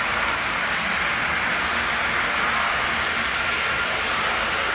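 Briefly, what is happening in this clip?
Model trains running on a floor layout: a steady whirring hiss of several powered diesel locomotives and their freight cars rolling around sectional track.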